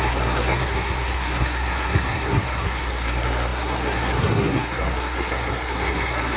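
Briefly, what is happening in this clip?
Diesel engine of heavy earthmoving machinery running steadily.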